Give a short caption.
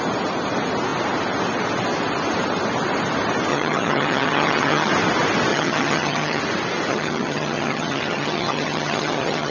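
Ocean surf breaking on a beach.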